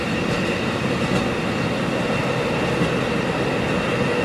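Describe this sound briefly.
Inside a KiHa 40 diesel railcar under way: a steady rumble of engine and wheels on rail, with light rail-joint clicks.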